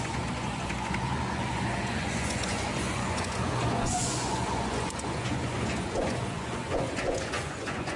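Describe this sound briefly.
Heavy truck engines running.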